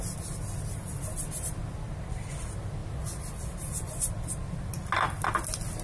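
Metal fork mashing and stirring softened butter with herbs in a ceramic dish: faint scraping and rubbing, with a few sharp clicks of the fork against the dish near the end.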